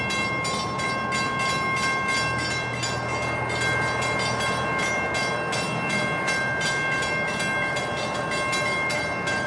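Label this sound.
crossing bell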